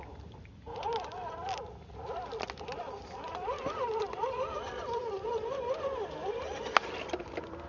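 Electric motor and gear whine of 1/10 RGT EX86100 V2 RC crawlers driving through mud and water, its pitch rising and falling as the throttle is worked. A sharp click about six and a half seconds in.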